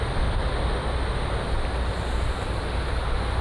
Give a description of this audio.
the waves, Binaural recordings, Sony PCM D100+ Soundman OKM II